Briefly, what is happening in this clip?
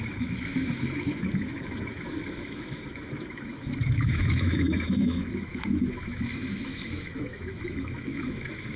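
Scuba diver's regulator exhaling underwater.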